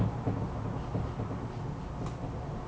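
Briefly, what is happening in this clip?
Marker tapping and scraping on a whiteboard in short strokes as an equation is written.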